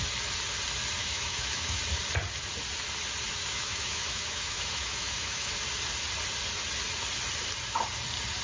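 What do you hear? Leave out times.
Ground-beef patties and onion rings sizzling steadily in a hot skillet, with a few brief knocks and clicks.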